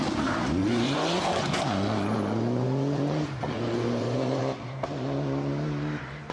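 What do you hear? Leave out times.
Mitsubishi Lancer Evo IX rally car's turbocharged four-cylinder engine accelerating hard.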